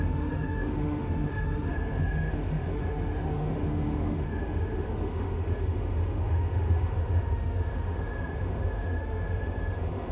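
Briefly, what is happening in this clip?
A train toilet's built-in hand dryer running with a steady high whine, over the low rumble of the moving train.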